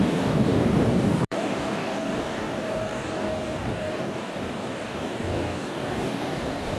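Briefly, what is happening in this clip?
Ocean surf breaking and washing up on a sandy beach, with wind buffeting the microphone.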